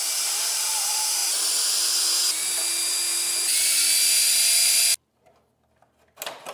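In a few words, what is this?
cordless drill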